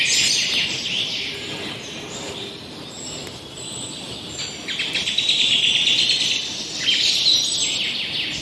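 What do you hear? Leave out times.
Several birds calling and singing at once, overlapping high chirps and trills.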